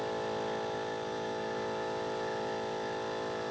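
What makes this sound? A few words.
air compressor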